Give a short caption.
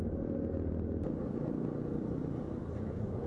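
Yamaha NMAX 155 scooter engine running steadily while riding along the road.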